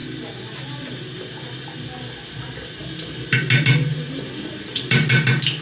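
Tap water running steadily into a bathroom sink. Twice, about halfway through and again near the end, there are a few short, louder splashes and knocks.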